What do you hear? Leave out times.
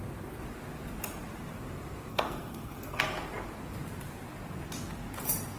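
Short clicks and scrapes of a hex key and the aluminium cover of a key cutting machine being unscrewed and lifted off by hand. There are four of them.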